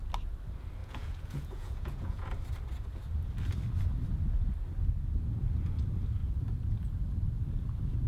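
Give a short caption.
Wind buffeting the camera's microphone on an open boat deck, an uneven low rumble, with scattered clicks and knocks as the camera is handled.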